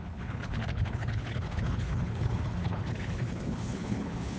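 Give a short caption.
Automatic tunnel car wash spraying water and foam over the car, heard from inside the cabin: a steady rushing wash over a low, constant hum.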